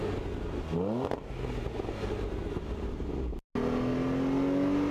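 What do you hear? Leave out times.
Renault Clio V6's mid-mounted 3.0-litre V6 revved in several quick blips while standing.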